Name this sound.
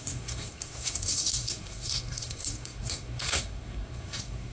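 foil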